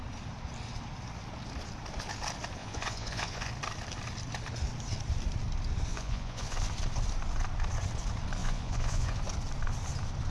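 Stroller rolling along an asphalt path: a steady low rumble from the wheels, with irregular clicks and knocks starting about two seconds in and getting louder about halfway through.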